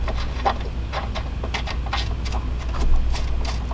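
Light, irregular ticks and taps of hands handling an aluminum radiator shroud while finger-threading its Allen-head mounting screws into rubber grommets, over a steady low hum.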